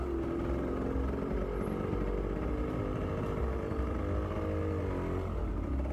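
Yamaha RX-135 two-stroke single-cylinder engine running loud at low road speed, the revs rising and falling twice as the throttle is worked.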